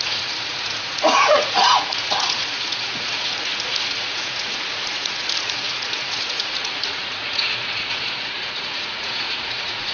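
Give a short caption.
Steady rain falling on wet pavement and puddles.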